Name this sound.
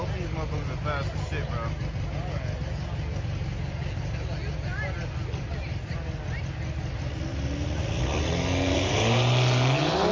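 car engine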